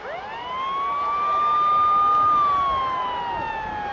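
Ambulance siren wailing: a single long note that sweeps up quickly a moment in, holds steady, then slowly falls in pitch through the second half.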